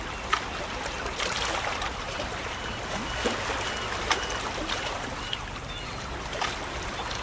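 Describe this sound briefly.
Running water.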